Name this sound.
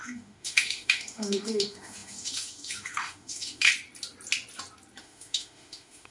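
dripping water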